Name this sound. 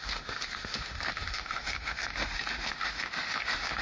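sieve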